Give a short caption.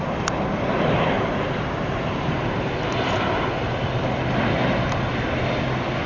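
Boeing 737 twin-jet airliner on final approach, its engines running at landing power.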